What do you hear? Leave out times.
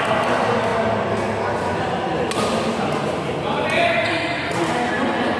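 Doubles badminton rally: repeated sharp racket hits on the shuttlecock, with people talking in the background, in a large indoor hall.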